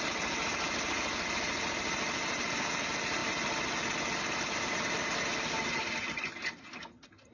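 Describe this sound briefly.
Multi-needle embroidery machine running at speed, sewing a placement stitch through a terry-cloth towel with a steady, rapid needle clatter.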